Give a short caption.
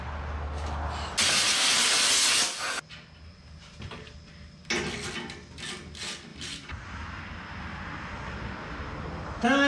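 Knocks and clatter of steel brackets and hand tools being handled.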